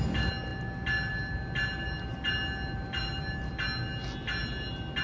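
NJ Transit multilevel train's bell ringing in even strokes, about one and a half a second, over the low rumble of the slow-rolling train. A steady high squeal runs under the bell until near the end.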